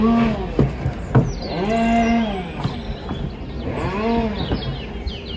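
An animal bleating three times, each a long wavering call, with birds chirping. A sharp knock falls between the first two calls.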